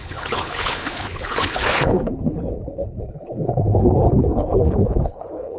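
A person plunging into water with an action camera: splashing for about two seconds, then the sound turns suddenly muffled as the camera goes under. A loud, low bubbling follows as he blows air out underwater, and the sound clears again near the end as the camera breaks the surface.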